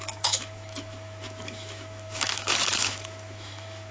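Potato crisps crunching as they are bitten and chewed. There is a short crackle about half a second in, then a longer run of crackly crunches about two and a half to three seconds in.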